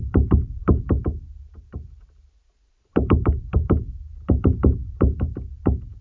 cold sunny day. about -15 degrees of Celcius. a pair of contact mics on dead pine tree. the woodpecker fly on, works, fly out.
6 February 2021, 16:00